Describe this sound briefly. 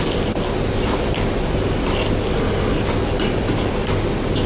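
Metal spoon scooping and pressing minced-meat stuffing into green bell peppers over a stainless steel bowl: quiet squishing and scraping, with a few sharp clinks of the spoon against the bowl.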